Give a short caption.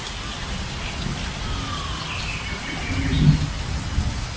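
Heavy rain falling steadily.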